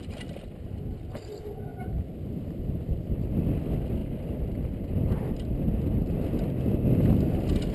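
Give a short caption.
Downhill mountain bike rattling over a rocky dirt trail, picked up by a helmet-mounted GoPro: tyres crunching on stones and loose gravel, the bike clattering, under a low rushing noise that swells and fades several times.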